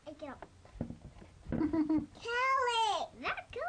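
Children's voices: a child calling out in a high, sliding voice past the middle, with a few short knocks and rustles before it.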